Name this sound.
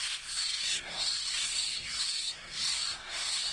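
rasping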